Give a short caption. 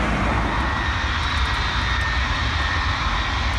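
Boeing E-3A Sentry's four TF33 turbofan engines running at a distance as the aircraft taxies: a steady low rumble with a faint, even high whine.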